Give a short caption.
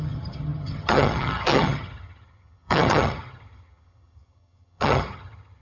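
Canik TTI Combat 9 mm pistol firing about thirteen single shots at an uneven pace, each a sharp crack with a short echo from the indoor range.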